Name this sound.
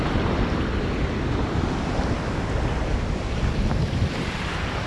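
ocean waves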